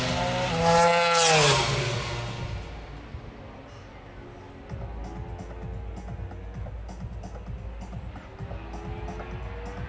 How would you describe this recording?
british motorcycle grand prix 2022 ... moto grandprix free practice three ... bridge on wellington straight ... dpa 4060s clipped to bag to zoom h5 ... plus disco ...